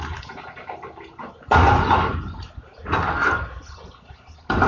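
Concrete apartment block being torn down by an excavator: three crashes of breaking, falling rubble, each starting suddenly and dying away over about a second, the first the loudest.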